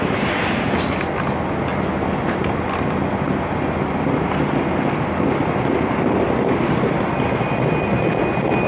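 Steady wind noise on the microphone. From about five seconds in, a galloping racehorse pair's hoofbeats on turf come through, growing louder as the horses near.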